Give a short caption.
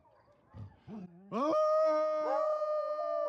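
Dog howling: a faint drawn-out note.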